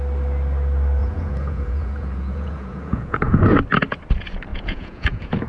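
Low wind rumble on the microphone, then from about three seconds in a run of irregular splashes and sloshing of water close to the microphone from a kayak moving over slightly choppy water.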